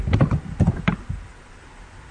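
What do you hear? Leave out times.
Typing on a computer keyboard.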